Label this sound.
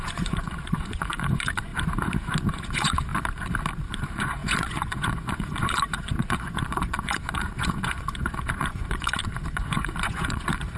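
dog swimming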